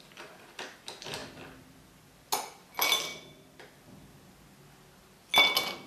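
Ice cubes dropped into an empty glass tumbler, clinking against the glass with a short ringing tone. A few light taps come first, then two sharp clinks about halfway through and the loudest one near the end.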